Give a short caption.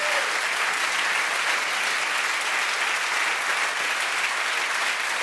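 Audience applauding steadily after a live performance, with a few short calls from the crowd scattered through.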